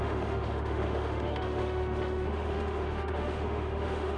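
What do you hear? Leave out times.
1944 Ford 2N tractor's four-cylinder flathead engine running steadily as the tractor drives, with a steady whine over the engine note.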